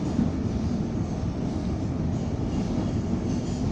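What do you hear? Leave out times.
Steady running noise of a CTA Blue Line rapid-transit car at speed, heard from inside the car: a continuous low rumble of wheels on rail and motors.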